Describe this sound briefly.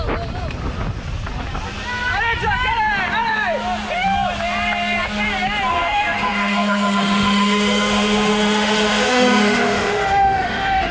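Rumble of a mountain bike's tyres on a dry dirt trail and wind on the body-mounted camera, with frequent knocks from the bike over rough ground. Spectators shout and cheer along the course.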